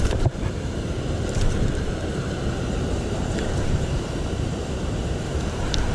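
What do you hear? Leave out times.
Steady rush of water pouring through a concrete spillway, with gusts of wind on the microphone and a few small clicks.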